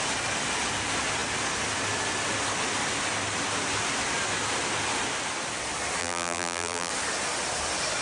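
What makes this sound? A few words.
waterfall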